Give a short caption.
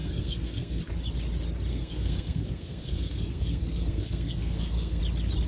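Strong sandstorm wind buffeting the microphone in a steady low rumble, with many small birds chirping throughout.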